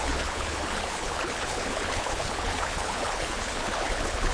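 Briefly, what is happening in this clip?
San Antonio River water rushing over shallow rocky rapids.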